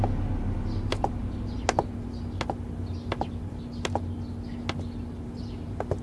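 Footsteps of a woman's heeled shoes on a hard floor: sharp clicks, each step a quick double click, at a walking pace of about one step every three-quarters of a second.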